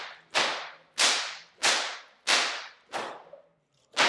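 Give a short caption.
A whip cracking in a fast helicopter pattern, a multi-crack routine with no spins between cracks.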